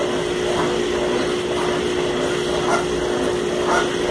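A steady mid-pitched hum, with faint soft rustles about once a second as cotton yarn is worked with a crochet hook.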